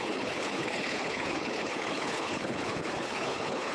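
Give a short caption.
Stainless-steel Budd-Mafersa passenger car running along the track, heard from an open window: a steady rush of wheel, rail and wind noise with a thin, steady high whine above it.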